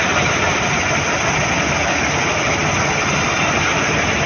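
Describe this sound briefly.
A mobile crane's diesel engine idling steadily.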